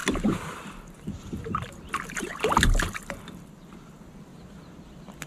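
Handling noise from a freshly caught perch being unhooked by hand in a kayak: small clicks and knocks of hook and fish, with two dull thumps about three seconds apart.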